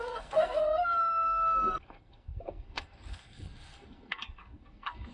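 A rooster crows once: a long call that rises, then holds steady for over a second and cuts off abruptly. After it come a few light clicks and knocks.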